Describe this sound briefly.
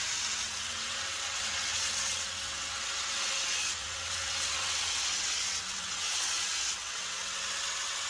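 Angle grinder with a sanding disc running against an Arbutus wood walking stick, with a steady abrasive rasp over the motor whine.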